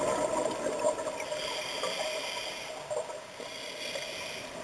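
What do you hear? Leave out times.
Scuba diver breathing underwater through a regulator: exhaled bubbles gurgle past in surges a few times, with short hissing inhalations between them, over a steady hum.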